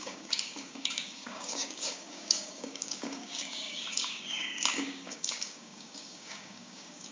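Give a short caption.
Close-up eating sounds: fingers mixing soft khichdi on a banana leaf and mouth chewing, heard as many irregular small clicks and squelches.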